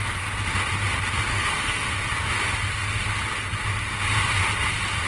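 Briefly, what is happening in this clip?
Steady road and wind noise of a car travelling at highway speed.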